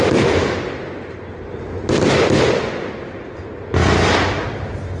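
Aerial firework shells from a "Flying Tiger 120's" firework bursting overhead: three sharp bangs about two seconds apart, each trailing off over about a second.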